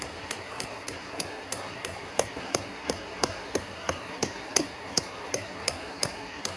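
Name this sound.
tent stake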